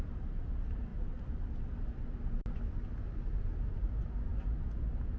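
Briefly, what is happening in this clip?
Steady rumble of city road traffic, cars driving along a multi-lane avenue.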